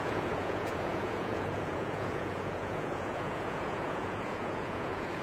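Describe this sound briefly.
Water rushing over rocks in a shallow rocky canal, a steady rushing noise that grows gradually fainter.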